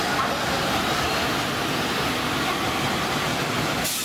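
JR Freight EF210 electric locomotive at the head of a freight train passing very slowly: a steady running noise of the locomotive and its wheels on the rails, which changes abruptly about four seconds in.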